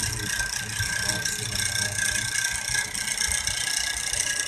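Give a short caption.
Steady background hiss with several faint high steady tones running through it, and a faint low hum that comes and goes.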